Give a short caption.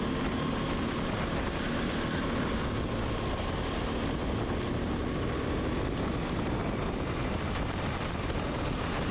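Racing kart engine heard on board at speed, its note gliding up and down with the throttle through the corners, over a steady rush of wind and track noise.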